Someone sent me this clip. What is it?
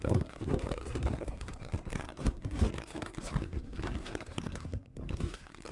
Sound effects > Objects / House appliances
Plastic scratch with my hands
Scratching some plastic with my hands Recorded with Tascam Portacapture X6
scratching, plastic, scratch